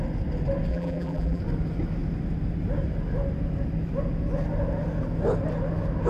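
Puppies playing, with soft wavering whimpers coming and going and two sharp yips near the end, over a steady low rumble.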